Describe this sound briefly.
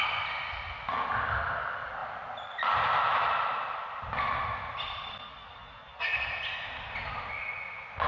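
Badminton doubles rally in an echoing indoor hall.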